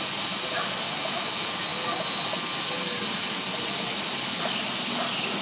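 Steady high-pitched insect chorus, an even buzz with no pauses, with a few faint short chirps underneath.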